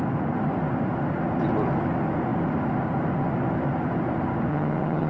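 Steady cabin noise of a jet airliner in cruise: an even, unchanging rush of airflow and engine noise heard from inside the passenger cabin.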